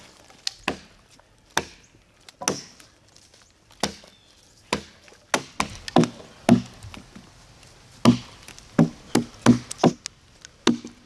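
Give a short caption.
Adzes chopping into a log to hollow out a dugout canoe.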